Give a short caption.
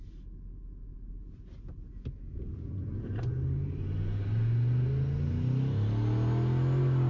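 Turbocharged Ford 5.4L Triton V8 in a 2003 F-150 idling low.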